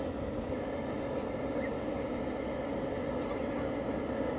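High-pressure propane jet burner under a large aluminium boil pot, burning with a steady, even rushing noise. The water is heating and not yet boiling.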